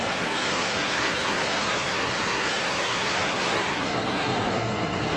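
A loud, steady hiss like static, cutting in abruptly a moment in and holding level.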